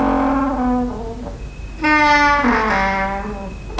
Mladinska, Maribor, Slovenia - late night creaky lullaby for cricket/8
cricket outside, exercising creaking with wooden doors inside